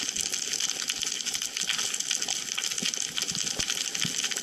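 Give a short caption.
Underwater reef ambience picked up by a camera in its housing.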